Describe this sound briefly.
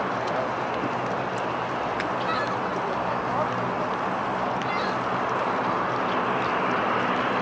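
Steady outdoor background noise, a even hiss with no single clear source.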